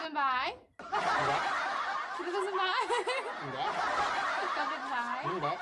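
A young woman and man talking quickly and laughing, with a brief break about half a second in.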